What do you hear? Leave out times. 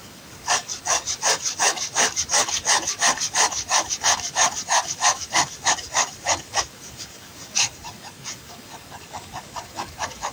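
Liner pen hatching on kraft paper.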